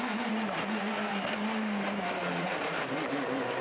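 Rally car engine heard from inside the cabin, pulling at fairly steady revs over tyre and road roar. The engine note dips and drops lower about two-thirds of the way through. A thin high whine slowly falls in pitch throughout.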